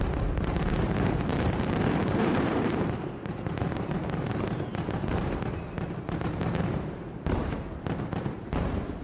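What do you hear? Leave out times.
Fireworks display.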